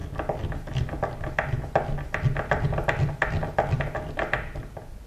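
Hand screwdriver driving a small screw through a Floyd Rose-style locking nut into a hard maple neck: a run of small irregular clicks and creaks, about three a second.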